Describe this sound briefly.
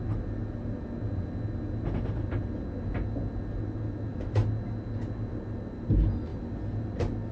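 Steady low hum of an electric train's cab equipment as the train stands at a platform, with scattered clicks and knocks.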